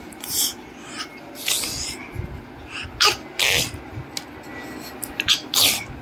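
A person sneezing: short, sharp bursts of sound, loudest a little past the middle and again near the end, with softer breathy puffs before.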